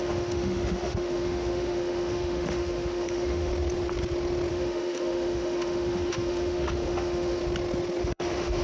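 A steady low hum runs throughout, with a few light, sparse metal clicks and taps as the steel vise jaws are handled on the fixture plate. The sound drops out for an instant near the end.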